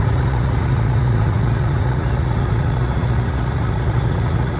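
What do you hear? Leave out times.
Engine of a light single-engine tug plane running at full power as it tows a glider off the airfield and into the climb: a steady drone.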